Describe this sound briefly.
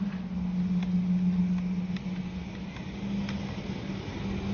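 A steady low hum under a few scattered sharp clicks of mechanical keyboard keys.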